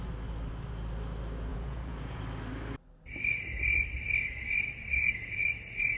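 A low, steady rumble of background noise for about three seconds, which cuts out; then a cricket chirps steadily in even pulses, two or three a second, for about three seconds before stopping abruptly.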